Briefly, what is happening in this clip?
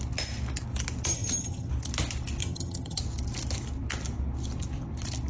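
Cracked iPhone XS Max back glass being chipped and scraped off the phone's frame with a metal-tipped hand tool: an irregular run of sharp crunching clicks and cracks as the glass breaks away. A low steady hum runs underneath.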